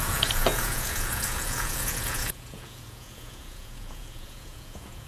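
Sauce sizzling and bubbling in a pot on a stove, with a sharp clink just after the start. The sizzling cuts off abruptly about two seconds in, leaving quiet room tone.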